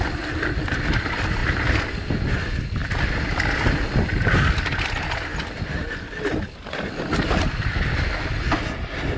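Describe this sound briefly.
Mountain bike being ridden on a dirt trail: a steady rumble and rattle of the bike over rough ground, with many sharp knocks from bumps.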